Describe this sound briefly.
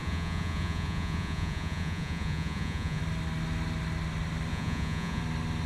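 Piper PA-18 Super Cub seaplane's engine and propeller running steadily, heard from inside the cockpit.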